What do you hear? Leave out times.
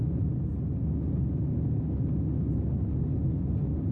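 Jet airliner cabin noise heard from a window seat during the climb after takeoff: the engines and rushing airflow make a steady, loud low rumble.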